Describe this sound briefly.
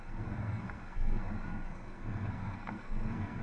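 Water sloshing and rushing at the waterline as sprint canoes are paddled, with wind buffeting the microphone. Occasional sharp clicks stand out above the water noise.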